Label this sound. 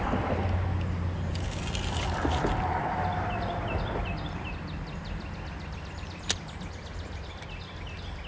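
bird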